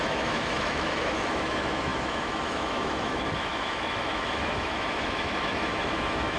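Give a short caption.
Class 47 diesel locomotive, its Sulzer V12 engine running, hauling a rake of freight wagons past with a steady rumble of wheels on rail.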